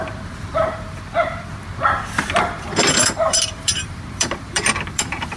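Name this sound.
chain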